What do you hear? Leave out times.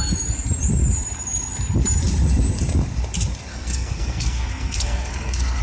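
Street traffic with large buses and cars running close by, a steady low rumble.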